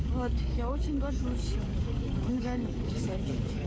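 A woman talking in her own voice, not voiced over, over a steady low rumble of outdoor background noise.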